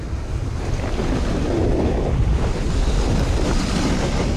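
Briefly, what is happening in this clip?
Wind rushing over a GoPro microphone together with the hiss of a toboggan sliding fast over groomed snow.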